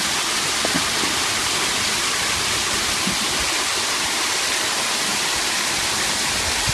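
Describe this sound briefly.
Water from a fountain pouring in a thin sheet over concrete ledges and splashing into a shallow basin, a steady, unbroken rush of falling water.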